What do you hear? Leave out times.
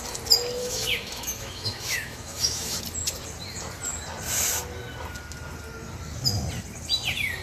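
Small birds chirping outdoors: many short, quick downward chirps repeated throughout.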